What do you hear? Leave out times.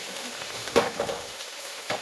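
Pieces of food deep-frying in hot oil in a large aluminium karahi, a steady bubbling sizzle. A few sharp knocks cut through it.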